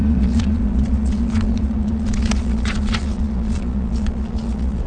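Soft scattered rustles and light clicks of paper being handled, over a low steady hum. A single held low tone stops about five seconds in.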